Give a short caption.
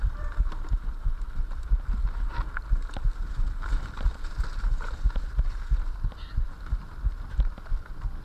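Mountain bike rolling fast over a bumpy dirt forest trail, heard through an action camera riding on the bike or rider: a constant low rumble and buffeting from the ride and wind on the microphone, with scattered rattles and knocks from the bike over bumps.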